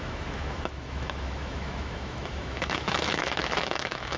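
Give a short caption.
Heavy typhoon rain falling through a forest canopy, a steady hiss with many close drops tapping sharply.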